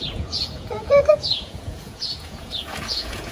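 Garden birdsong: a small bird repeating short, high, falling chirps about twice a second. A brief, louder, lower pitched call sounds once, a little over half a second in.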